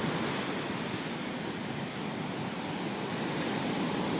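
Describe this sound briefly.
Surf breaking and washing up a sandy beach.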